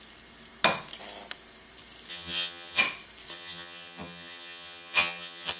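Metal potato masher mashing boiled chickpeas in a glass bowl, clinking sharply against the glass four times, about every two seconds, with softer clicks between strokes.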